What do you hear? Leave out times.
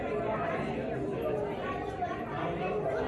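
Indistinct chatter of many overlapping voices in a large indoor public hall.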